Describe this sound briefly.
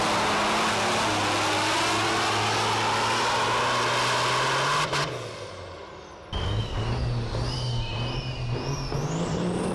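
Semi truck diesel engines under full load pulling a weight-transfer sled, one pull after another.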